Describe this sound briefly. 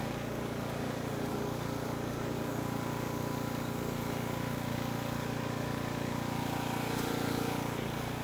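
Riding lawn mower's engine running steadily as the mower is driven along.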